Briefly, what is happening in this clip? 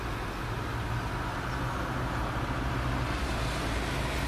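Car engine running as the car moves slowly.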